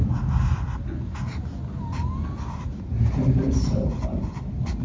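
Sharpie felt-tip marker writing on paper: faint, irregular scratches of pen strokes as an arrow and letters are drawn, with one short squeak of the tip about two seconds in.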